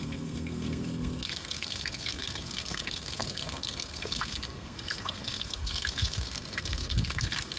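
Water running from an outdoor tap and splashing onto stone, with irregular spatters and drips as food is rinsed under it; the splashing starts about a second in.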